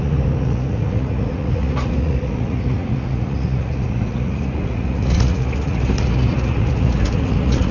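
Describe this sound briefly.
Cabin sound of a Hino S'elega HD highway coach.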